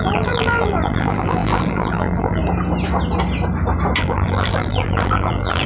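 A backyard flock of chickens and Muscovy ducks: chickens clucking, with many short calls overlapping, over a steady low hum.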